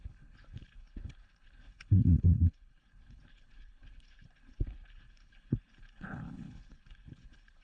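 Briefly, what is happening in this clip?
Underwater sound in shallow, wave-washed water: a steady hiss with scattered clicks and crackles.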